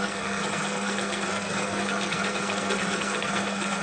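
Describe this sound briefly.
Elnalock L4 four-thread overlocker running steadily under the foot pedal, overlocking the edge of a fabric strip as a first test seam after being threaded from scratch.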